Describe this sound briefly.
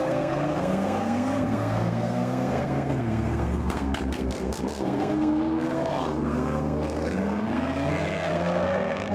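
Modified cars' engines revving and accelerating away one after another, pitch climbing as they pull through the gears, with several engines overlapping.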